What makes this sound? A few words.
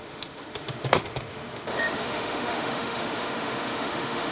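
impact wrench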